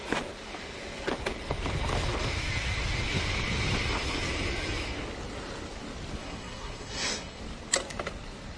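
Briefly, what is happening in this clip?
Wind buffeting the microphone and tyre noise from a mountain bike ridden fast over leaf-covered dirt singletrack.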